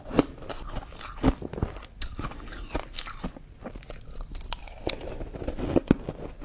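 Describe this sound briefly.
Shaved ice being bitten and chewed by mouthfuls: a dense, irregular run of sharp, crisp crunches with short pauses between bites.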